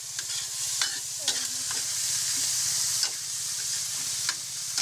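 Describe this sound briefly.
Rice snails frying in hot oil and garlic, stirred in the pan: a steady sizzle broken by irregular scraping, clacking stirring strokes.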